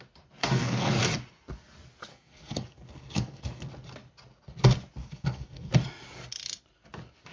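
Large cardboard box being handled and opened: cardboard rubbing and scraping about half a second in and again near the end, with scattered knocks and taps between, the loudest about four and a half seconds in.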